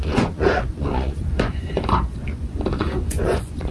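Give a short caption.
Chewing a mouthful of dry corn starch powder close to the microphone: a run of faint, irregular short crunches.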